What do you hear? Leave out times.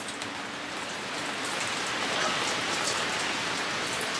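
Steady rain falling on wet ground and surfaces, with a few sharp knocks.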